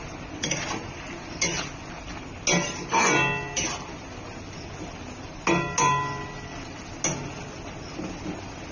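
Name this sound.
stirring in pan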